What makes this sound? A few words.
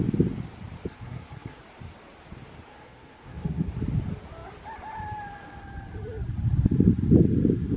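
wind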